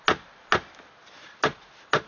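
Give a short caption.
Wooden mallet knocking a wooden peg into a log joint.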